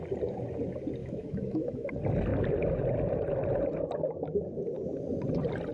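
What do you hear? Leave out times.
Scuba diver breathing through a regulator underwater.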